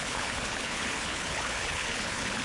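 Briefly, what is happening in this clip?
Shallow river water running over rocks in a riffle: a steady rushing and rippling.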